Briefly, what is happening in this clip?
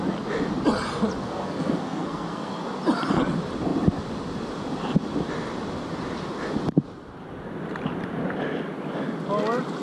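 River water rushing around a kayak, with splashes of paddle strokes and wind buffeting the microphone.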